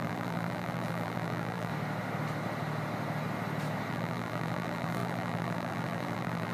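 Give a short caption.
Crane engine running at a steady speed with an even, low rhythmic throb.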